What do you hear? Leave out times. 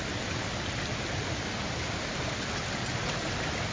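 Steady rush of water from a rocky mountain stream running through rapids, mixed with falling rain. A few faint taps stand out now and then.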